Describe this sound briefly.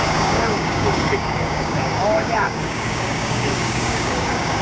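A steady, low engine drone runs throughout, with a chatter of many people's voices over it.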